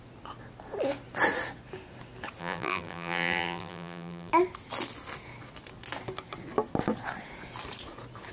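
A baby chewing on a raw celery stalk: scattered small crunches and wet mouth clicks, with a short breathy sound about three seconds in.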